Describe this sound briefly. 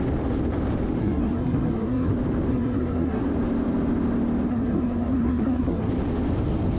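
Racing go-kart engine running hard, its pitch rising and falling as the driver works through the laps, over heavy wind rush on the onboard microphone.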